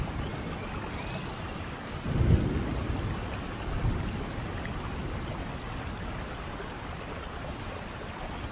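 Rain-and-thunder nature ambience: a steady hiss of rain with a low rumble of thunder about two seconds in and a smaller one about a second later. A few faint high chirps sound over it.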